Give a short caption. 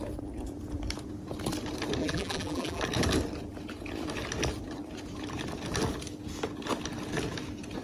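Hamsters scrabbling about their cage: quiet, irregular clicks and rustles of small claws on plastic fittings and wood-shaving bedding.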